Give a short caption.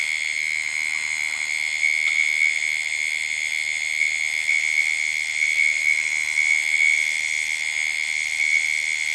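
Steady night chorus of frogs and insects at a waterhole, dominated by one continuous shrill high tone with fainter high trilling above it.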